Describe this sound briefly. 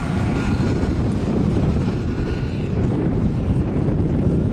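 Wind buffeting the microphone: a loud, steady, gusty low rumble.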